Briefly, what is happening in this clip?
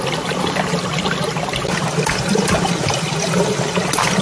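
A banana plant toppling.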